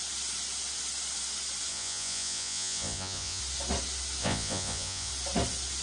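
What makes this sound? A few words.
steam locomotive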